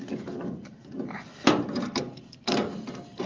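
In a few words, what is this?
power drill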